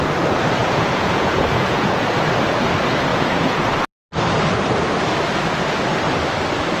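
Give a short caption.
Waterfall: a steady, dense rush of falling water.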